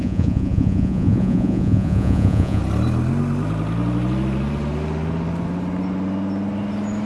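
Dodge Viper's V10 engine, just started, revved briefly about one and a half seconds in, then pulling away with its pitch climbing steadily for several seconds before easing off near the end.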